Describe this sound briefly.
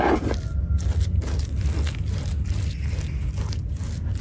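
Kitchen knife chopping herbs on a wooden cutting board: quick, irregular taps.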